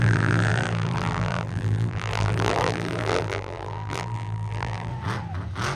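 A powerful engine revving hard on the track, its pitch rising and falling again and again, with a few short sharp sounds in the last two seconds.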